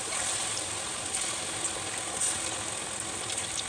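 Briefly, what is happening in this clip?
Battered capsicum slices sizzling in hot oil in a stainless steel kadai.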